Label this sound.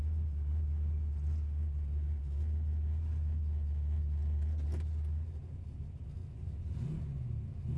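car engine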